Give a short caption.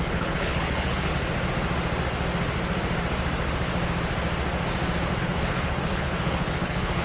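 Go-kart engine running with a steady low drone under broad rushing noise, heard close up from a camera on the kart.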